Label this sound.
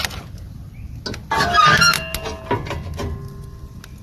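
metal door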